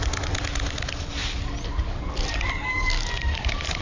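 A rooster crowing: one long, held call starting about two and a half seconds in. In the first second, a rapid run of small clicks from a baitcasting reel winding in line.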